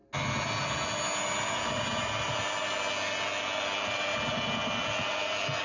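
Cookworks electric hand mixer switched on about a third of a second in, then running steadily with its beaters whirring through eggs, butter and sugar in a bowl.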